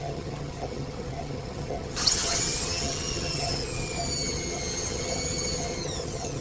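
High-speed dental drill spinning up about two seconds in, whining at high pitch with a slightly wavering tone, then winding down near the end as it drills remaining decay out of a dog's upper molar.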